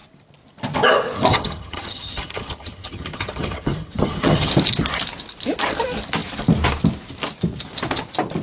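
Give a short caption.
Several excited dogs greeting someone coming home: whimpering and yelping among a lot of scuffling and clicking. After a short hush.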